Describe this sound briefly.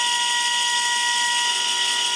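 Small metal lathe running with a steady high-pitched whine while wet sandpaper rubs on a spinning acrylic sleeve at the 600-grit stage of polishing.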